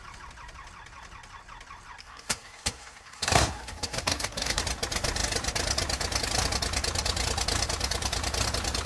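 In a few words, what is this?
aircraft engine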